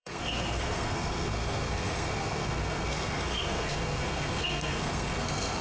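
A budgerigar gives three short chirps, about half a second, three and a half and four and a half seconds in, with a few faint clicks between them, over a steady low background hum.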